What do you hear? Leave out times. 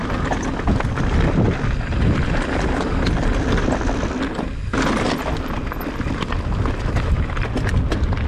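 Mountain bike descending a loose rocky trail: tyres crunching over stones and the bike rattling with many small knocks, under a steady rumble of wind on the camera microphone.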